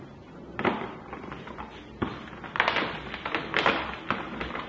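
Knocks, taps and rustling as a mounted Raspberry Pi board and its network cables are fitted into a one-unit rack-mount enclosure: a knock about a second in, another a second later, then a quick run of clicks and rustles.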